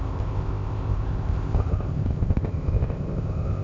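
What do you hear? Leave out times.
Honda Rebel 250's parallel-twin engine running under way, its note rising and falling again and again with throttle and gear changes.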